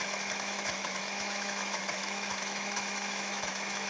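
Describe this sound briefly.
Oster countertop blender switching on abruptly and running steadily, blending achiote paste with lime juice and water.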